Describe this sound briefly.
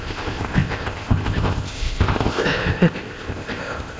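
Mountain bike being ridden along a dirt trail: wind buffets the microphone over the rush of the tyres, with frequent knocks and rattles from the bike.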